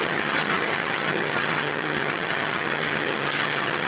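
Steady rain falling, an even hiss with a few faint ticks of drops.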